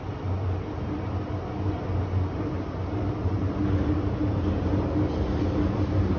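Interior of an MTR Island Line M-Train, a Metro-Cammell electric multiple unit, running at steady speed through a tunnel. The car gives a continuous rumble of wheels on rail, with a steady hum running through it.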